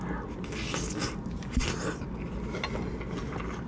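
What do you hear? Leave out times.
A person chewing a mouthful of stir-fried beef intestine and rice with her mouth closed: faint wet chewing noises.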